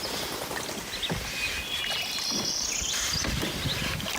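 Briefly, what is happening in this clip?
Paddle strokes from a solo Old Town Pack canoe.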